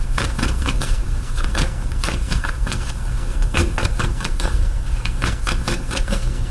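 Tarot deck shuffled by hand, overhand: a quick, uneven run of soft card slaps and flicks, several a second, over a low steady hum.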